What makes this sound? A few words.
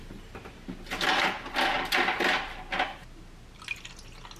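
ice in glass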